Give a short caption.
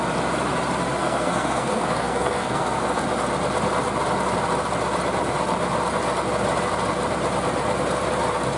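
Landini 8860 tractor's four-cylinder Perkins diesel running steadily under load, with its rear rotary tiller churning through dry stubble soil.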